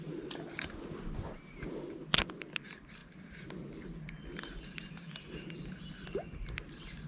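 Small sharp clicks and soft rustling from a spinning reel and its line being handled, with one louder click about two seconds in.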